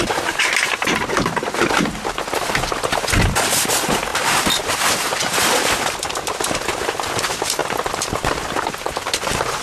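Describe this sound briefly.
Heavy rain pattering on tent fabric, a dense crackle of drops.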